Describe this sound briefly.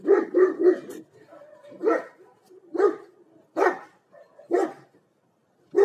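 Rottweilers barking in deep single barks and quick pairs, about twenty in all, with a couple of quieter lulls between bouts. This is alert barking at a stranger passing outside the gate.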